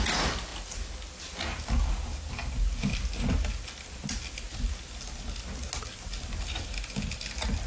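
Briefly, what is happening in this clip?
Irregular plastic clicks and knocks as a graphics card's PCIe power cable connector is handled and pushed into its socket on the card, over dull low bumps from the card and bench being handled.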